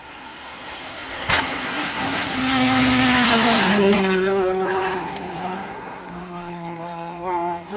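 Rally car passing close at speed, engine at high revs with loud tyre noise, the note dropping in pitch as it goes by about three and a half seconds in. It then pulls away with two quick rises in the engine note near the end.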